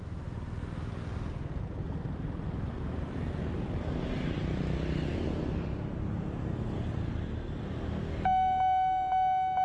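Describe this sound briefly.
Cars and motorcycles passing on the road.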